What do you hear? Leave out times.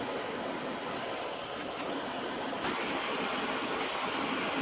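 Hand-held gas torch flame hissing steadily as it heats solder into the seams of a copper radiator core.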